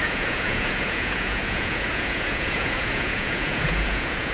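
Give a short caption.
Steady outdoor ambient noise, an even hiss-like wash with a constant high-pitched whine running through it and no distinct events.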